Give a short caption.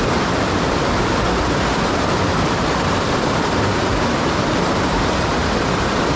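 Rapids of a rocky stream rushing over and between boulders: a steady, even water noise.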